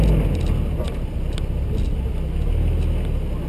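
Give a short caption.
Nissan GU Patrol's TB45 4.5-litre straight-six petrol engine pulling the 4x4 slowly over a rough dirt track.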